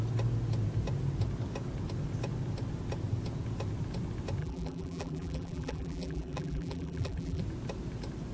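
Car engine running at a low idle, heard inside the cabin, with the turn signal relay ticking at an even rate.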